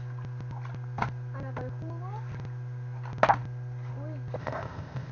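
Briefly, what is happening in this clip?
Partly water-filled plastic soda bottle being flipped and landing on a table top.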